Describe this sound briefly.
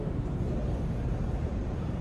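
Steady low background hum with a few sharp light clicks scattered through it and faint, indistinct voices now and then.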